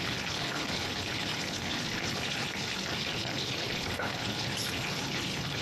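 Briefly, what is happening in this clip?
Hot oil sizzling steadily as chicken deep-fries.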